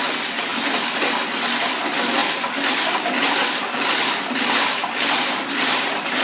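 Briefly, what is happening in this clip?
Hot Wheels Sizzler cars running around a short plastic oval track, their small electric motors and wheels making a steady high whirring hiss.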